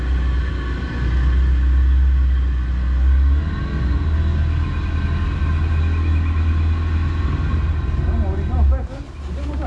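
Boat's outboard motor running steadily at low speed, with a whine of steady tones over a strong low rumble. The rumble dips briefly near the end.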